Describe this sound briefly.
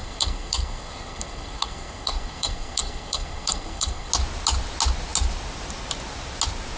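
Condor Bushlore bushcraft knife chopping into an upright wooden stick on a chopping block.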